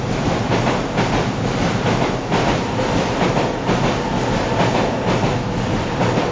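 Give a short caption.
Level-crossing warning bells ringing.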